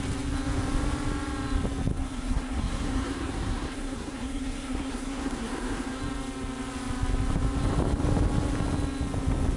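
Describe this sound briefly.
Multicopter's electric motors and propellers humming steadily in flight, heard from the copter's own camera, the pitch wavering slightly as the rotors adjust.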